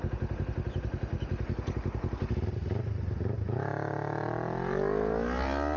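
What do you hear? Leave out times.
Kawasaki Ninja 250R's parallel-twin engine on the move.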